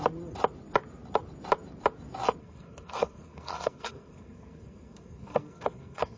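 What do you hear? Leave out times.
Cleaver chopping ginger on a plastic cutting board.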